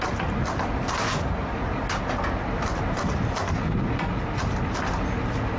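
Irregular sharp metal clicks and knocks, one or two a second and sometimes in quick clusters, from a pry bar being worked against the lock area of a steel expanding security gate.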